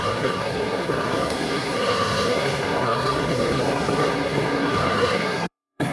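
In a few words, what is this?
heavy machinery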